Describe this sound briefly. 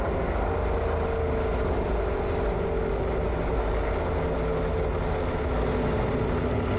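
Ford Mustang 5.0 GT's V8 through a Borla ATAK catback exhaust, under way.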